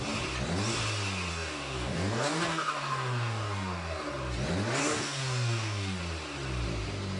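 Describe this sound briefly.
Audi S3's turbocharged 2.0-litre four-cylinder running and being revved several times, the pitch rising and falling with each blip. There is a loud turbo swish as the throttle closes, made louder by the open cone-filter intake while the stock diverter valve is still fitted.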